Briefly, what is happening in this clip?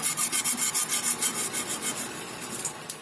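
Hacksaw blade sawing through a metal nut clamped in a vise.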